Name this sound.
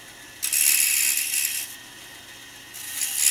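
saw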